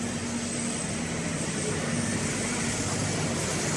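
Steady low rumble and hum of city street noise, a few low steady tones under a broad wash of sound, slowly getting a little louder.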